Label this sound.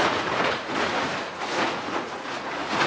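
motorcycle cover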